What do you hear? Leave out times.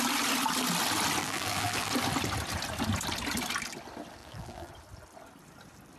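Toilet flushing.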